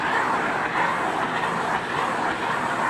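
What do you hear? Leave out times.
Vacuum cleaner running steadily, its hose nozzle being drawn over a dog's coat, the rush of the suction shifting as the nozzle moves across the fur.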